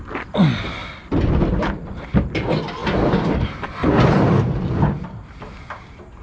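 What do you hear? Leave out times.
Heavy scrap being handled onto a truck ramp: a run of knocks and thuds.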